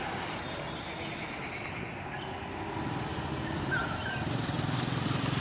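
A low engine hum grows steadily louder from about two and a half seconds in as a train approaches along the line, with a few small birds chirping over it.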